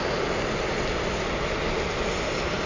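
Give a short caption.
Airbus A380's four jet engines (Engine Alliance GP7200s) at take-off power as the aircraft passes, lifts off and climbs away.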